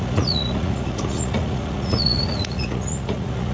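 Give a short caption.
School bus engine idling steadily.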